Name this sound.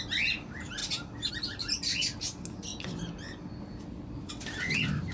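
bird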